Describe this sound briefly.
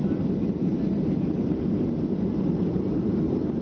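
Steady cabin noise of a Boeing 737-300 in the climb after takeoff: its CFM56-3 turbofan engines and the rush of air past the fuselage, heard from a window seat as an even, low-pitched drone.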